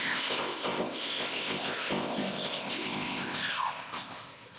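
Radio-controlled monster trucks racing down a straight track: small electric motors and gearboxes whining at full throttle, with tyre and chassis clatter. It falls away about four seconds in.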